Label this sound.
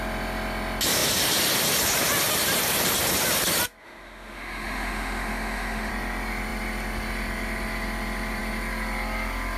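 air blower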